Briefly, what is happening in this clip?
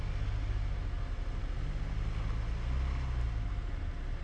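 Jeep Wrangler's engine running at low speed on a rough dirt trail.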